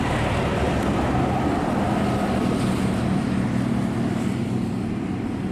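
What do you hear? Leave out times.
Steady road traffic on a bridge: passing vehicles' engines and tyres make a continuous noise, with engine hums rising and falling as they go by.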